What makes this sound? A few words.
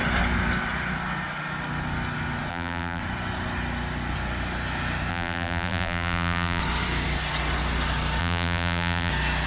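lawn mower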